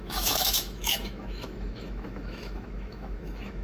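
Crisp pork rinds crunching as they are bitten into, two sharp crunches about half a second and a second in, then quieter chewing.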